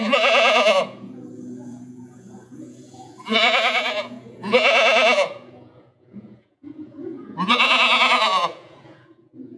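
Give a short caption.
A goat bleating.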